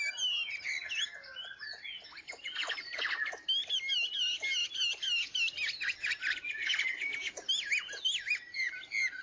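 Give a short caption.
Many small captive songbirds in an aviary chirping and singing together, a dense overlapping chorus of quick high-pitched calls with brief lulls.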